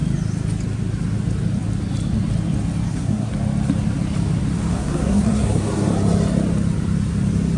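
Vehicle engine idling, a steady low hum that swells slightly about four and a half seconds in.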